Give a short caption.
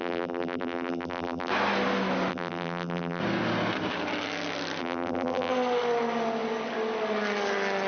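Le Mans Series race cars, prototypes and GT cars, passing one after another at racing speed. Their engines are at high revs, several at once, and each engine note slides up and down in pitch as the car goes by and shifts gear.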